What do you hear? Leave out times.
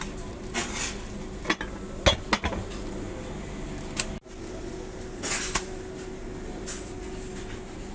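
Sharp knocks and clicks from a hand-operated metal burger patty press, mixed with short rustles of thin plastic sheet as patties are pressed and peeled off.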